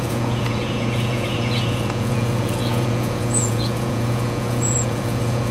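A steady low hum runs under the whole stretch. Faint bird chirps come now and then over it, including two short high whistles about three and a half and five seconds in.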